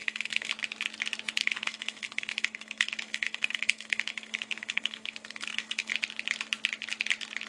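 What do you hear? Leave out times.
Fast, continuous typing on a Wind X mechanical keyboard with Gateron KS3 switches, a carbon fiber plate and GMK keycaps.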